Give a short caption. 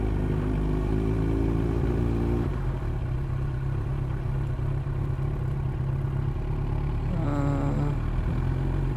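Yamaha R1's inline-four engine running as the motorcycle rolls slowly at low speed.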